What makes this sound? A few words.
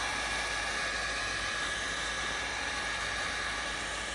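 heat gun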